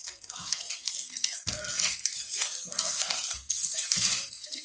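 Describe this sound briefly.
Fried rice crackling in a hot frying pan with scattered pops.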